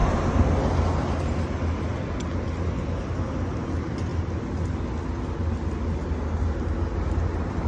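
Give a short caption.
Street traffic ambience: a steady low rumble of road noise.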